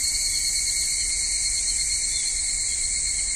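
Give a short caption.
Crickets chirring steadily in a continuous insect chorus, high-pitched and even.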